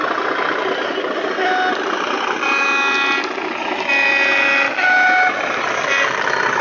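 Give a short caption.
Model Class 37 diesel locomotive's DCC sound decoder playing a recorded English Electric diesel engine through a small speaker.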